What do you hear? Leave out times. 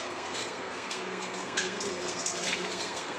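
Handling noises as plastic clothespins are unclipped from a cement-filled glove in a steel bowl: a few short, scattered clicks and rustles over a steady hiss.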